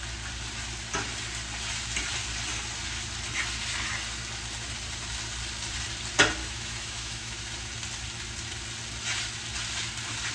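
Food frying in a pan with a steady sizzle, and a fork clicking against the pan a few times, loudest about six seconds in.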